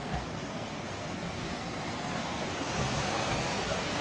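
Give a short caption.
A landslide: rock, earth and debris pour down a hillside in a continuous rushing noise.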